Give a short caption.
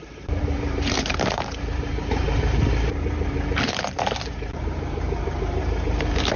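Hard plastic toy cars cracking and snapping as a car tyre rolls over and crushes them on asphalt.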